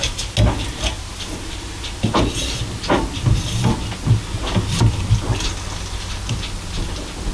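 Handling noises of a clear braided vinyl hose being fed into a plastic gallon jug: a sharp knock about half a second in, then a scatter of soft knocks and rubbing between about two and five seconds.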